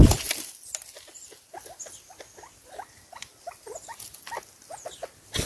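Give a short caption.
Natal spurfowl pecking seed from a plastic tub and scratching on a tree stump: a scatter of small, quick ticks and taps.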